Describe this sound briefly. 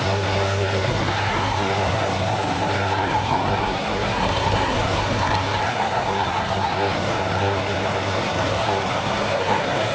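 AgustaWestland AW139 helicopter hovering: the steady beat of its main rotor and the even drone of its twin turbine engines, unchanging throughout.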